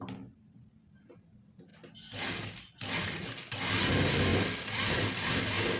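JUKI industrial sewing machine running, stitching a fine tuck in fabric. It starts about two seconds in, stops for a moment just before three seconds, then sews steadily at speed.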